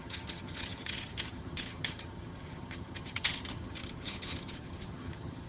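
Small bird-shaped nesting-doll toy rattling and clicking as a cat bats and pounces on it: a scatter of sharp clicks over several seconds, the loudest pair about three seconds in, then it goes still.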